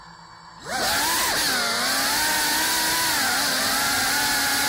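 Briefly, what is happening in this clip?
Brushless motors and propellers of a GEPRC Cinelog 35 cinewhoop drone, heard up close through the onboard camera's microphone.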